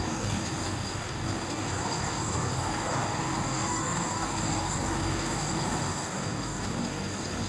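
Diesel engines running steadily, from the mini excavator and the log truck at work. Over them sit a thin high whine that slowly rises and falls in pitch and a fast, even high ticking, about five a second.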